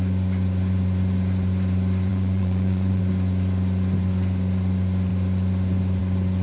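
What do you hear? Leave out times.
Boat motor running steadily at constant speed, an even low drone that holds one pitch.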